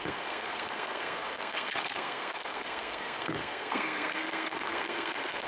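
Paper wrapping and a plastic bag crinkling and rustling in the hands as a package is unwrapped, in scattered sharp crackles, loudest about one and a half seconds in. Underneath, the steady rush of a mountain stream.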